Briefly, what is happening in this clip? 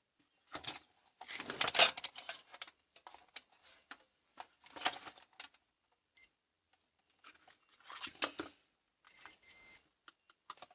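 Intermittent bench handling noises: short clicks, taps and scrapes as soldering tools and a monitor power-supply circuit board are picked up and moved.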